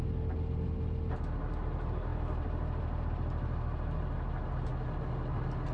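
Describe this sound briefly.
Ford Fiesta R2T rally car's turbocharged three-cylinder engine heard from inside the cabin, driven hard under acceleration.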